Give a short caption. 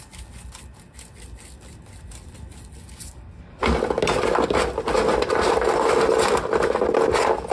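Bread cubes being tossed by hand in a metal baking pan, rustling and clattering against the metal.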